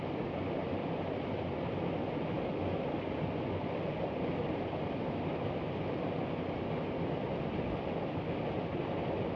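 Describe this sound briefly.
Small stream cascade rushing steadily over rocks, an unbroken even roar of water.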